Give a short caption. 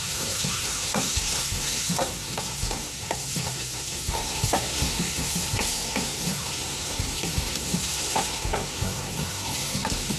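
Small onions (shallots) frying in coconut oil in a non-stick pan, sizzling steadily while a wooden spatula stirs them, with frequent sharp taps and scrapes of the spatula against the pan.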